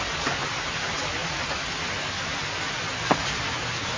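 Steady rain falling on a puddle and wet ground, with a few sharper single drop sounds, the loudest about three seconds in.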